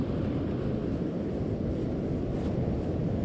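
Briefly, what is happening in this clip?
Ocean surf breaking and washing up the beach, with wind buffeting the microphone in a steady low rumble.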